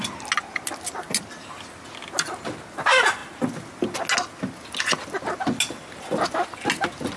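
Metal forks and spoons clinking and scraping against a metal serving tray and plates as cooked meat and rice are lifted and served: irregular sharp clinks, with one louder, longer scrape about two and a half seconds in.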